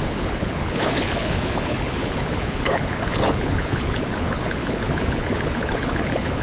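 A fishing cast: the reel's spool whirs as line pays out for about a second, and a short splash sounds as the lure lands about three seconds in. Then the reel is cranked for the retrieve with steady ticking, about five ticks a second.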